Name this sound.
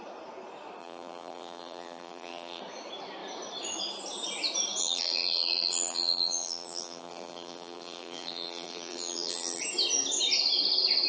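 songbird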